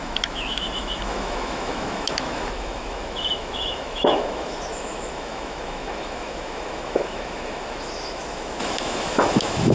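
Outdoor ambience: a steady hiss with a few short, high bird chirps, several sharp clicks, and a louder knock about halfway. Near the end come several more clicks and low knocks close together.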